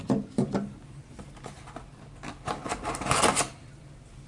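Plastic model-kit packaging and parts handled on a table: a few light clicks and taps, a rustle of about a second around two and a half seconds in, and one sharp click near the end.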